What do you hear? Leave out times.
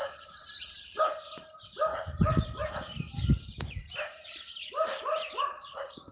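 Outdoor animal chorus: birds chirping and calling throughout, mixed with many short, repeated calls that sound like dogs barking.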